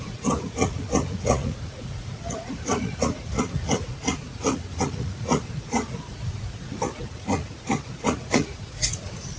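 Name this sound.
scissors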